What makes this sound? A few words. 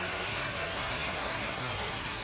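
fountain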